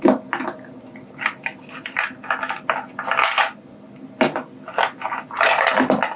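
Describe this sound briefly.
Snail shells clacking against a ceramic bowl and a metal pan and dropping with splashes into boiling water.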